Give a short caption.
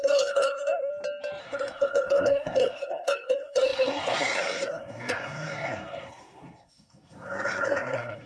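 Several sheep bleating in turn.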